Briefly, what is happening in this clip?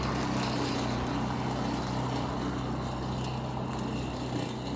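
Electric motor of a converted Craftsman push mower spinning its blade at full throttle: a steady hum and whine.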